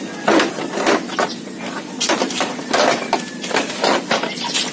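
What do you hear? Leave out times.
Plastic fairing panels of a Honda Wave 125 motorcycle being worked loose by hand: irregular clicks and knocks of the panels and their clips as they are pulled and pried, a few of them sharper than the rest.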